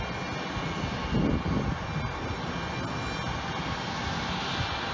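Distant jet engines of a United Express regional jet running as it rolls along the runway: a steady rush of engine noise with thin high whining tones, strengthening in the upper range near the end. A few low rumbles come through about one and a half seconds in.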